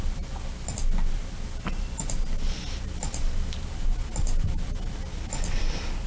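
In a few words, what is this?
computer mouse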